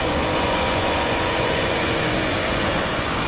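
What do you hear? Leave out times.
Modified pulling tractor's twin supercharged engines revving up at the launch and running at full throttle under the load of the weight-transfer sled.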